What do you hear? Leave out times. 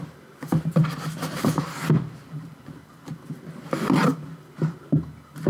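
Album photobook pages being turned and the cardboard packaging handled: paper rustling and scraping.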